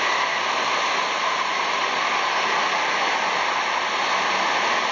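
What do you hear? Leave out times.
Steady, loud din of racing karts' 6.5 PS engines running around an indoor kart track, blurred into an even roar with no single engine standing out.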